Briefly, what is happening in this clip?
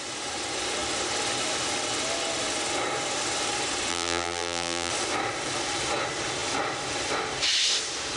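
Saxon IK class narrow-gauge steam locomotive No. 54 getting its train under way. There are a few knocks early.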